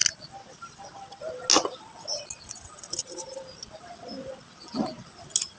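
Small clicks and taps from handling chainsaw carburetor parts by hand. A sharp click comes just before one and a half seconds in, with fainter clicks and rustles around it.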